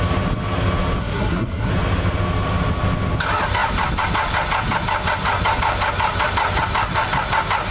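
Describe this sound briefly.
Case 580C's freshly rebuilt diesel engine being cranked over by its starter on a first-start attempt, with a fast, even chugging.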